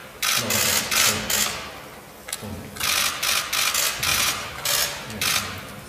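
Press photographers' camera shutters firing in rapid bursts, one burst after another about every second.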